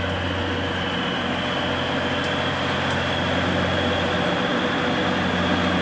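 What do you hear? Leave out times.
White Pass diesel locomotive hauling vintage passenger coaches past at close range.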